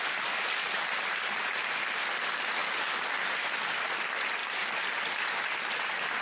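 A studio audience applauding steadily, a dense crackle of many hands clapping.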